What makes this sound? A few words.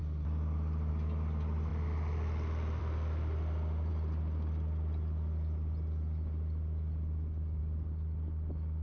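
tractor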